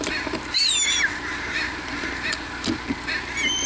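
Bald eagle calling: a loud, high whistled call that falls in pitch about a second in, and a shorter, fainter one near the end. A few sharp clicks and knocks come from the nest between them.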